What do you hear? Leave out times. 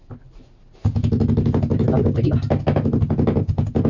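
Cleaver chopping fatty pork on a wooden cutting board.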